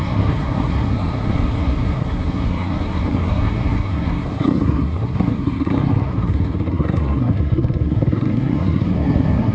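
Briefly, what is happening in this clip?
Trail bike engine running under way.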